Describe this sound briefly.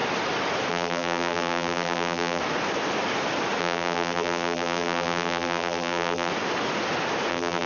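Steady, loud rush of whitewater pouring down a steep rock slide rapid on the Tallulah River.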